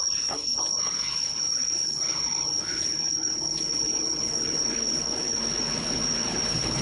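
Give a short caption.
A vehicle passing by.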